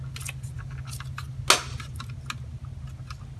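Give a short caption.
Plastic housing of a 3A NUE smart wall switch being handled, with light clicks and taps.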